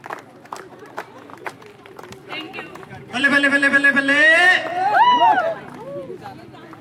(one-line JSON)
{"title": "Koyna Hostel, Vasant Kunj, and 6 Park, Jawaharlal Nehru University, New Delhi, Delhi, India - 12 Lohri Festival", "date": "2016-02-12 01:04:00", "description": "Recording of a Lohri festival at JNU University\nZoom H2n + Soundman OKM", "latitude": "28.54", "longitude": "77.16", "altitude": "258", "timezone": "Asia/Kolkata"}